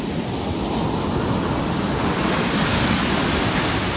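Ocean surf washing in over a sandy beach, the foamy wash of a broken wave swelling to a peak about three seconds in and easing off.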